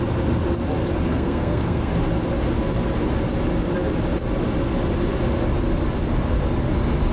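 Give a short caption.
Steady kitchen roar with a faint hum from the gas burners heating a row of earthenware pots of pork soup, with scattered light clicks of metal tongs as gloved hands arrange meat in the pots.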